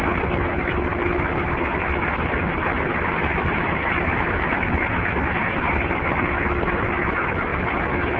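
Steady, muffled outdoor rumble recorded through a camera phone's built-in microphone while walking, with a faint steady hum now and then and no high sounds at all.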